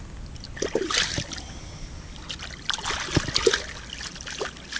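Shallow water splashing as a released catfish kicks free of the hand and swims off. The splashes come in uneven bursts, the strongest about a second in and around three to four seconds in.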